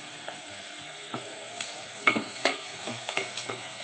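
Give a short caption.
Wooden spatula stirring onions frying in oil in a large metal pot.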